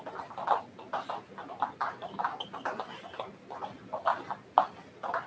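Jump ropes slapping a foam mat as several people skip rope: faint, irregular taps, several a second.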